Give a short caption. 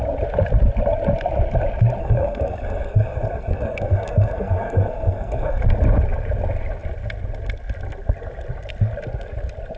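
Muffled water sounds picked up underwater.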